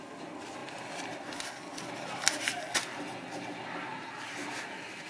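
Tissue paper wrapping rustling faintly as it is handled, with a few sharp crinkles about two and a half to three seconds in.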